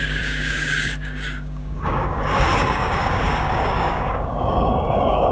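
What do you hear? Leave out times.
Airy, wind-like whooshing noise with no clear pitch.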